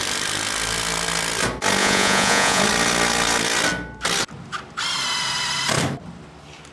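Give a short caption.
Stick (arc) welding on steel: the arc crackles and sputters, over a steady hum early on, in several separate takes.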